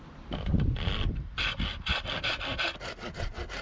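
Husqvarna handsaw cutting through a birch spoon blank in fast, even strokes, about five a second, starting about half a second in.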